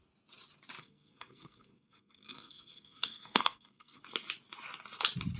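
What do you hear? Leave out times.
Banknotes and red paper envelopes being handled: repeated rustling and crinkling as notes are folded and slid into the envelopes, with a few dull bumps on the table in between.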